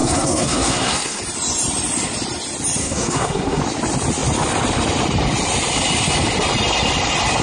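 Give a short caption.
Container freight train hauled by a WAG-9 electric locomotive rolling past: a steady rumble and clatter of loaded container wagons over the rails.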